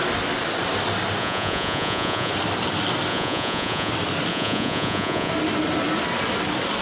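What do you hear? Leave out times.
Three-rail model trains running on their track: a steady whir and rumble of small electric motors and wheels on the rails.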